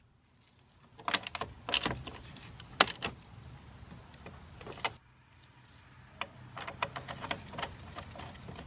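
Scattered metal clinks and taps of a wrench working the battery cable's terminal nuts. The sharpest clack comes about two and a half seconds in, and a low steady hum runs beneath.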